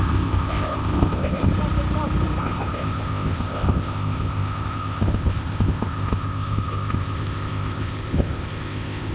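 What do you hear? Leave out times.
A vehicle's engine running steadily as it drives through heavy rain on a wet road: a continuous low hum with a faint steady whine, and many small ticks and taps throughout.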